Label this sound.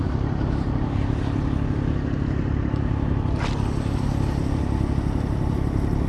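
engine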